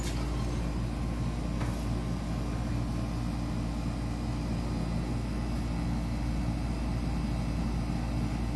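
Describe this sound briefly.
Steady low drone of an idling vehicle engine.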